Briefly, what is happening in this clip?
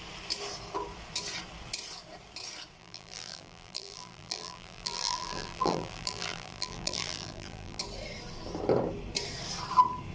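A metal spatula stirring and scraping thick tomato-chicken sauce around a metal pan, with irregular clinks against the pan and a light sizzle.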